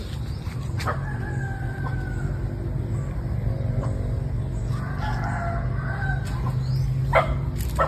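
A rooster crowing twice, each call held about a second, over a steady low rumble. A couple of sharp clicks come near the end.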